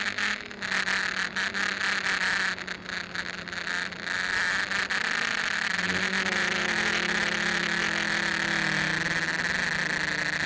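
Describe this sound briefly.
F450 quadcopter's brushless motors and propellers in flight, heard from its onboard camera: a loud buzzing whine whose pitch rises and falls as the throttle changes, over a steady rushing hiss of prop wash and air.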